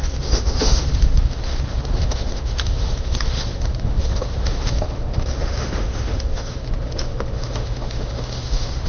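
Close-mic eating: chewing and biting honey-roasted chicken, with many sharp clicks and the crinkle of plastic gloves as the meat is pulled apart, over a steady low rumble.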